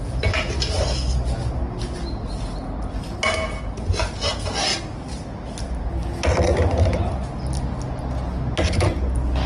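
Kitchen handling sounds: rubbing and scraping of utensils and pots, broken by four sharp knocks, the loudest about three seconds in.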